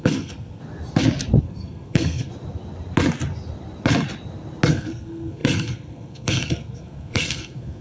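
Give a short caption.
A basketball being dribbled.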